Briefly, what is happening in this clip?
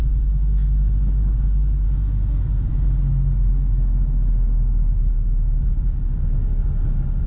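Tram heard from inside at the front, running on rails with a steady low rumble.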